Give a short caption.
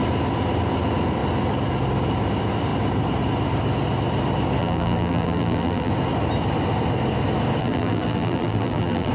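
Alsthom diesel locomotive's engine working under load as the train moves.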